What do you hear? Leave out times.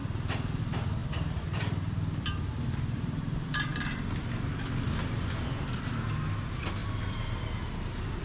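Street traffic: a motor vehicle's engine rumbling low and steady.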